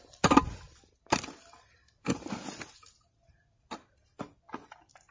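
A pick-mattock chopping into stony earth: four blows about a second apart, each followed by a brief rattle of loosened soil, then a few light ticks near the end.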